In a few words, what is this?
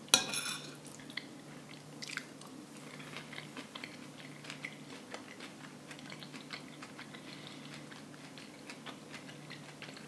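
spoon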